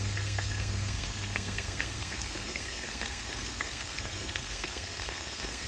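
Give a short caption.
Hot oil sizzling and crackling faintly around chimichangas deep-frying in a pan, with scattered small pops.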